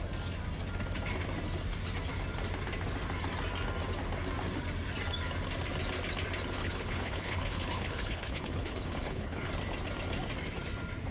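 Excavator engine running steadily with a deep hum, with scattered clanks and clicks of the machine working.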